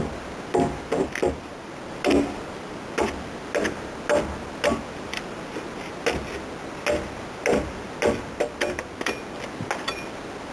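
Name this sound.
axe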